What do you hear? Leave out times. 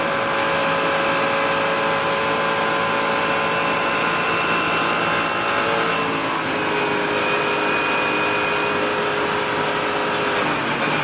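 A BMW M240i Racing's turbocharged straight-six, heard from inside the cockpit, is held at high revs under full throttle along a straight.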